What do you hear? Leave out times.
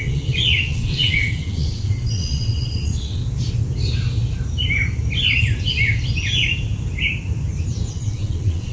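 Songbirds singing.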